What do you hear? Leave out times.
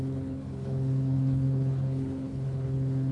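Twin piston engines and propellers of a Cessna 402C droning steadily, heard from inside the cockpit.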